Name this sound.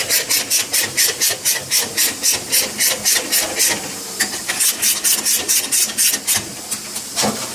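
ratchet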